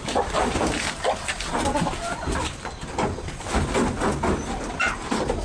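Chickens clucking in a wooden, wire-mesh coop, a string of short clucks scattered throughout.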